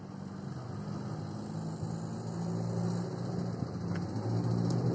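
Land Rover Series III fire engine running as it drives slowly, its engine sound steadily growing louder as it comes closer, with two sharp clicks near the end.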